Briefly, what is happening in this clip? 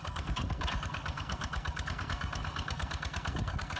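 Kubota ZT 155 DI single-cylinder diesel on a walking tractor running steadily under load, pulling a disc plough through dry soil, with a fast even chugging.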